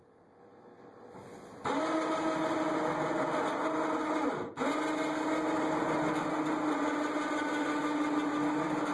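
Electric winch motor running steadily at one pitch as it hoists a lamb carcass on a gambrel. It starts about one and a half seconds in, stops briefly about four and a half seconds in, then runs again.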